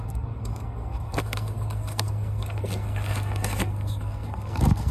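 Handling noises: scattered clicks and rustling from a plastic bento container and a down jacket, with a louder bump near the end, over a steady low hum.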